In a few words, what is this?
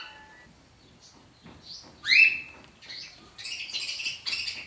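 parrot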